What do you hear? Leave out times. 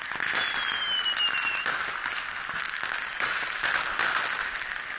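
Fireworks and firecrackers going off across a city: a dense, continuous crackle of pops and bangs near and far.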